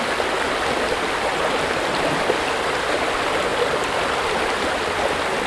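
Steady, even rush of flowing water, easing down slightly toward the end.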